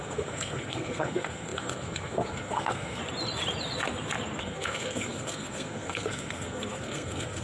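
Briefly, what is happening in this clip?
A stiff brush scrubbing a car cylinder head in a tub of cleaning liquid, wet swishing broken by irregular sharp knocks of the brush against the metal. Chickens cluck briefly a couple of times in the background.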